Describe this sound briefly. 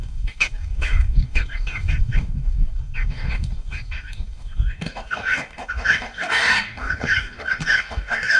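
Farmyard animal sounds: lambs bleating, with scattered bird chirps.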